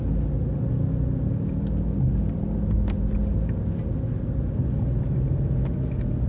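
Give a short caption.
A car driving, with a steady low engine and road rumble.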